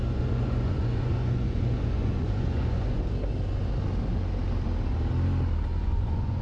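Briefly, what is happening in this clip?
BMW R1200GS boxer-twin engine running steadily as the motorcycle rides a dirt trail, its revs drifting a little, under a constant low rumble of wind on the microphone.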